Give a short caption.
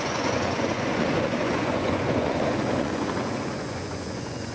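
Gauge 1 model train running past close by on the near track.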